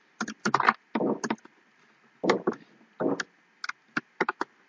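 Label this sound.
mouse and keyboard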